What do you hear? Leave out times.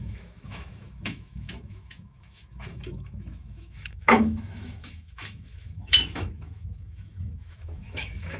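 Irregular knocks, clatter and brushing swishes of housework: a short straw hand broom sweeping the floor and household things being handled and set down, over a low steady rumble.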